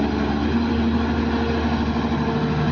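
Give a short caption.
Kobelco SK200 hydraulic excavator's diesel engine running steadily under working load while digging and swinging soil, its pitch shifting up and down with the hydraulic work. A few faint knocks are heard.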